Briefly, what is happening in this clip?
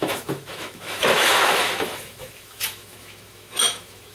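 Spoons clinking and scraping in cereal bowls, with dishes, a glass and a milk jug knocking on a wooden table.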